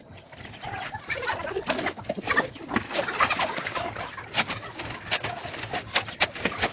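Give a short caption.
Irregular sharp taps and clicks from hand work on the gate and its pillar, with birds calling in the background.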